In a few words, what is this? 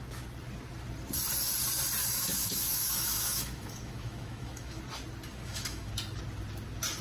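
water tap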